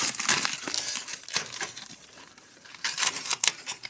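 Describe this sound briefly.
Plastic bubble wrap crinkling and tearing in irregular bursts as it is pulled off a snowblower's drive lever by hand.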